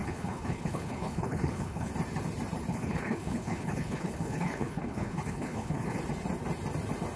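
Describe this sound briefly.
Passenger train running past on the rails.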